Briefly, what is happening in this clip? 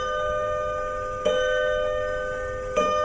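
Kieninger triple-chime wall clock striking the hour.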